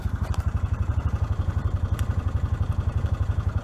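Hisun Vector 500 UTV's single-cylinder four-stroke engine idling with an even, rapid putter, running smoothly after a top-end rebuild. A few light clicks sound over it.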